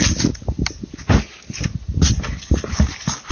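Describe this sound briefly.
Handling noise from unpacking.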